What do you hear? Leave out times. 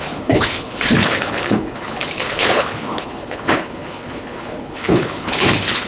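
Baking paper rustling and crinkling in short bursts as it is peeled off a baked sponge cake sheet and handled.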